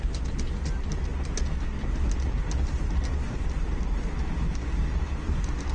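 Steady low rumble of a moving vehicle heard from inside it, with running noise and many small clicks and rattles throughout.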